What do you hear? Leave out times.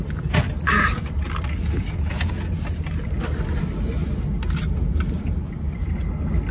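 Steady low rumble inside a car cabin, with scattered clicks and rustles of food wrappers and packaging being handled.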